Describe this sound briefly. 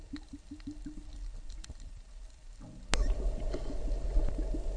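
Underwater sound picked up by a camera in a waterproof housing: a low rumble with a run of quick, evenly spaced clicks.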